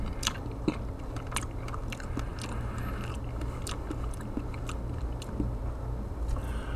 Sound effects > Human sounds and actions
FOODEat-Blue Snowball Microphone Strawberries Nicholas Judy TDC
Someone eating strawberries.
Blue-brand, Blue-Snowball, eat, foley, human, strawberry